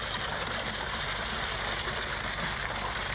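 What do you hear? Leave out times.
A steel Ford Ranger hood loaded with a big-block 440 engine being dragged by a chain over dirt and gravel: a continuous loud scraping, with a vehicle engine running low underneath.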